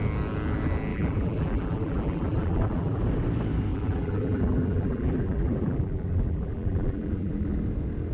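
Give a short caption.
Small motorcycle engine running at road speed, heard from on board the bike, its note rising and falling with the throttle. Heavy wind buffeting on the microphone runs under it throughout.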